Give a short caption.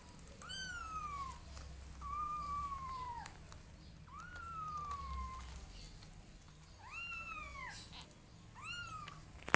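Newborn kittens mewing as they nurse.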